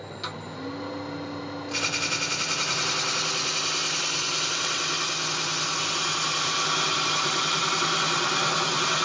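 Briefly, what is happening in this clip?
Turning tool cutting a spinning Leylandii (conifer) log on a wood lathe: a run of short cuts broken by brief gaps.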